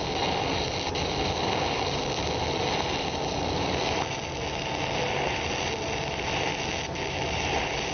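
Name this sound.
welding arc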